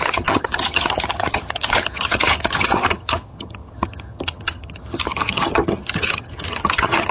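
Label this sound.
plastic packaging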